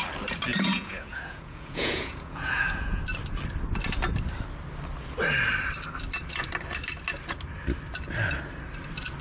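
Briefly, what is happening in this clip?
Metal-on-metal clinks and clicks of hand tools on a steel gas service riser and its fittings as they are worked with a wrench.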